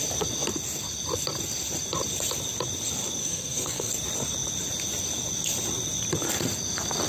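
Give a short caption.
Night insects, crickets among them, trilling steadily at a high pitch, with scattered short clicks and snaps in the undergrowth.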